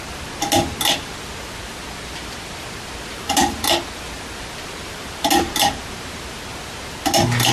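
Pull-chain speed switch of a Casablanca Delta II ceiling fan clicking through its settings: four pulls, each a pair of sharp clicks with a short metallic ring. With the last pull, near the end, a steady low motor hum starts as the fan is switched off its high setting.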